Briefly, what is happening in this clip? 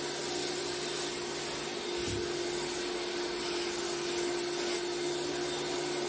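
Upholstery extraction machine's vacuum running steadily with a steady whine, sucking through an upholstery hand tool as it is drawn over sofa fabric.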